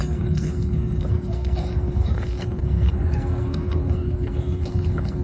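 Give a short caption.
A child chewing a mouthful of rice and fish, with a few faint clicks of a spoon and fork against a ceramic plate.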